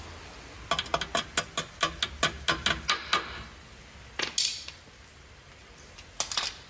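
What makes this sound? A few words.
hand tools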